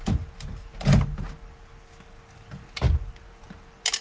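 Handling noise from a replacement door speaker and its wiring being worked against a pickup's bare inner rear door: three dull knocks, the loudest about a second in, then a few sharp clicks near the end.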